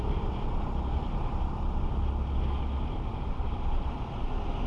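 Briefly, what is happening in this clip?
Motorcycle riding noise: a steady low rumble of wind on the camera microphone over engine and traffic noise, swelling a little now and then.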